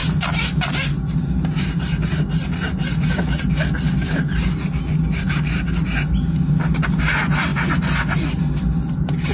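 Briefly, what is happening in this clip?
Steel hoof rasp drawn in quick repeated strokes across a Shire horse's hoof, filing the hoof wall and sole level, over a steady low hum.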